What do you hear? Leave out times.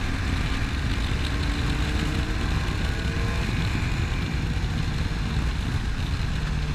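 Open-wheel formula race car's engine running hard on track, heard from the cockpit. Its note rises and falls repeatedly under heavy low wind rumble.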